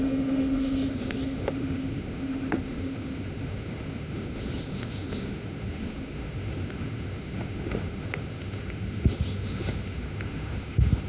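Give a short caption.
Outdoor garden ambience: a steady high pulsing insect trill over a low steady hum, with a few groups of quick high falling chirps and several sharp clicks.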